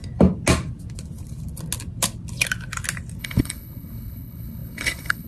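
A hen's egg cracked open with two sharp taps, followed by a scatter of light clicks and crackles of the shell being pulled apart over the bowl.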